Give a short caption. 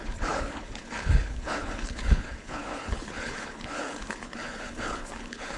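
Mountain bike riding over cracked concrete and a rough dirt track: tyres crunching.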